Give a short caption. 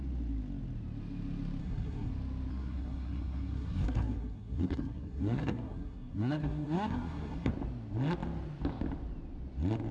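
Lamborghini Huracan's V10 engine starting with a sharp flare of revs and settling to a fast idle.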